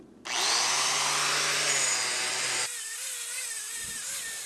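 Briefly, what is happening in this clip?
Electric angle grinder with a wire brush starting up and running against the cut ends of steel greenhouse pipe, deburring them.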